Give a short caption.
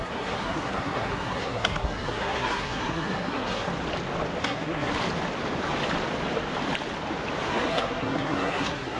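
Loud, steady rush of falling and running water.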